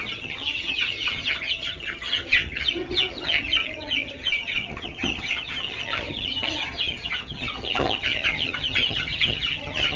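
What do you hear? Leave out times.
A flock of six-week-old desi chicks peeping and cheeping without pause, many short high calls overlapping into a continuous chorus.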